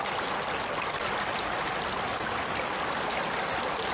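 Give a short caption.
Shallow river water running over stones and pebbles: a steady, even babbling rush with fine splashes.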